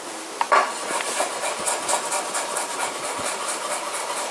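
Chef's knife finely chopping garlic on a wooden chopping board: quick, even taps of the blade on the wood, about five a second, with one louder knock a little under a second in.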